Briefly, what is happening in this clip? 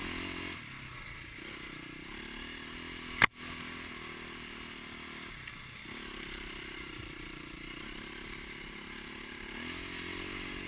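Off-road dirt bike engine revving up and down as the bike rides a rough trail, with clattering and scraping from the bike over the ground.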